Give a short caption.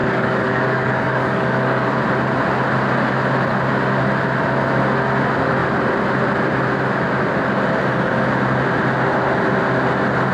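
Korail Class 351000 electric train running through a tunnel, heard from inside the car: a loud, steady rumble of wheels on rail.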